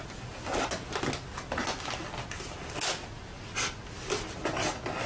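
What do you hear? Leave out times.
Thin cardboard product carton handled and opened by hand: flaps folded back and an inner carton worked loose. Irregular scraping and rustling of cardboard, with scattered sharp snaps and taps.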